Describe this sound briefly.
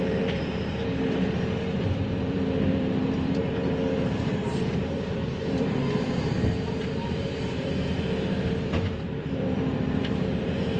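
Excavator's diesel engine and hydraulics running under load, heard from inside the cab: a steady drone with a constant whine as the grapple works a load of brush, with a few faint clicks.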